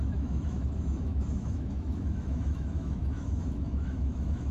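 City bus engine running at low speed, heard from inside the cabin as a steady low rumble, with the hiss of heavy rain and wet road under it.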